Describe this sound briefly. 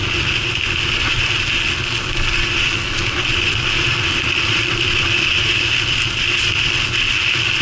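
Bicycle rolling along a dirt trail, picked up by a camera carried on the ride: a steady rush of tyre and rattle noise with a constant high hiss.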